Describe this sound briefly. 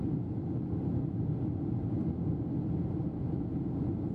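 Steady cabin noise of an airliner in flight: engine and rushing-air noise heard from inside the cabin, mostly low and unchanging.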